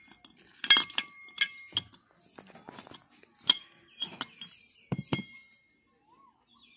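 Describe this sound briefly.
Steel parts of a Kubota harvester's belt tension pulley clinking against each other as they are handled, about eight sharp knocks, several of them ringing briefly.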